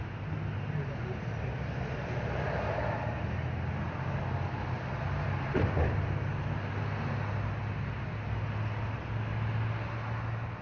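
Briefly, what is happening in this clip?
Steady low hum of an idling car engine.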